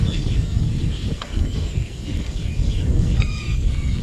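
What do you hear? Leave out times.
Wind rumbling on a phone microphone, with scattered clicks.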